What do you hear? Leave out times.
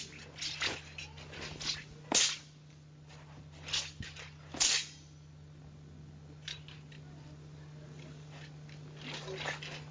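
Shaolin broadsword and loose clothing swishing and snapping through the air in a fast sabre form: a series of sharp whooshing snaps in quick clusters.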